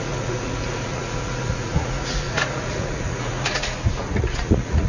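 Steady machine hum, with a few sharp clicks about halfway through and a run of soft knocks near the end as metal fixture parts are handled on a screen printing machine.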